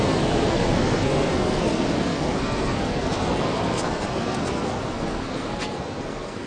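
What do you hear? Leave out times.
Sea water washing.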